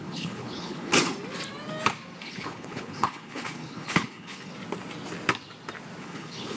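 A basketball bouncing on a concrete driveway and striking the hoop: about eight sharp bangs, unevenly spaced.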